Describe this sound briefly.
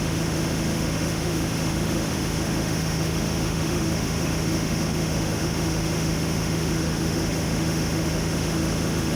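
Steady low mechanical hum holding one pitch throughout, with a faint steady high-pitched hiss above it.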